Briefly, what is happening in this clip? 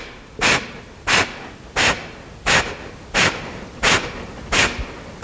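Kapalabhati breathing.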